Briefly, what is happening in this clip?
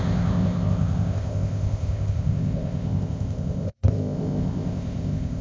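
ATV engines revving through mud and water, the pitch rising and falling with the throttle.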